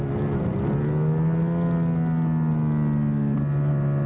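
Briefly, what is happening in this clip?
Yamaha YZF-R7 race bike's 689 cc parallel-twin engine, heard from a camera mounted on the bike, running hard on track. Its note dips and climbs several times as the rider brakes, shifts and accelerates through corners.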